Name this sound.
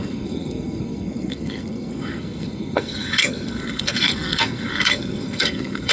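frying pan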